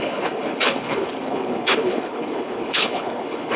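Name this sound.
clicks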